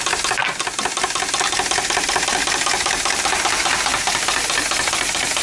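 Old Bing vertical toy steam engine running fast, its piston, exhaust and flywheel making a rapid, even ticking chuff. A knock as its burner is set down on the table at the start, and another about half a second in.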